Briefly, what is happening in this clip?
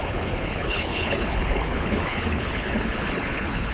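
Steady city traffic on a busy avenue: engines and tyres of passing vehicles with a low rumble.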